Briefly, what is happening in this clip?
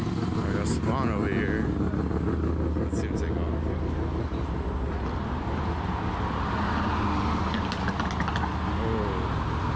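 A car engine idling steadily, with people talking nearby.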